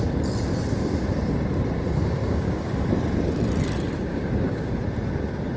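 Motorcycle engine running steadily under way, mixed with wind rumble on the camera microphone. A brief hiss comes about three and a half seconds in.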